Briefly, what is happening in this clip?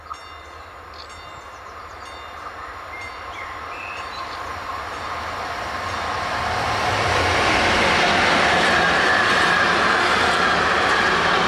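Container freight train behind an electric locomotive approaching and passing close.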